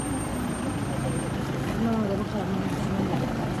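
Voices of people talking in the background over a steady low engine rumble.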